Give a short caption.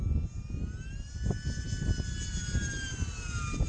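TwinRad FPV flying wing's twin electric motors and propellers whining high overhead.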